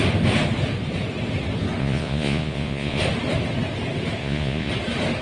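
Train running over a steel truss bridge, heard from a carriage window: a steady low rumble of wheels on the rails with a rushing noise and irregular metallic clatter every half second or so.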